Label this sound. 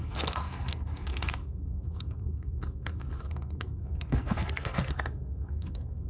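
packaging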